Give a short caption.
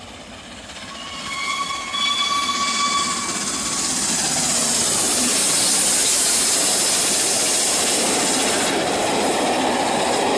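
A train passing at speed.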